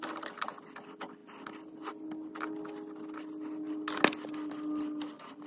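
Light metallic clicks and clinks of small parts and hand tools being handled at a 4x4 front wheel hub, the sharpest about four seconds in, over a faint steady hum.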